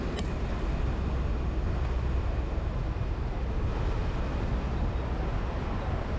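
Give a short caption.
Street traffic rumble with an electric tram passing.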